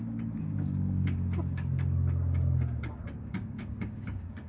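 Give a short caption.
Chickens pecking at food on the dirt floor close by, a rapid run of sharp taps.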